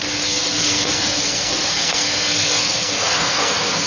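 Raw cane sugar poured from a plastic bag into a bowl of orange juice: a steady soft hiss of falling grains, with a couple of light ticks about one and two seconds in.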